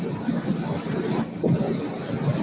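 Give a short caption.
Boat motor running steadily as the boat travels.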